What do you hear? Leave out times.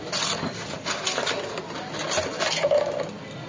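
Hands handling a cut plastic bottle with jute twine wound round it: scattered faint crinkles and taps of the thin plastic.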